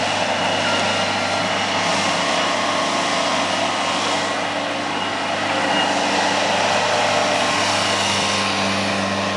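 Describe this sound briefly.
Skid-steer loader's diesel engine running hard while the machine is manoeuvred, its pitch shifting a few times.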